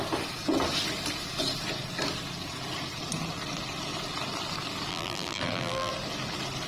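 Snakehead fish pieces and spice paste sizzling in an aluminium pot as a wooden spatula stirs and scrapes them, with a few light knocks early on. One sharp, loud knock about five and a half seconds in, followed by a brief faint ring.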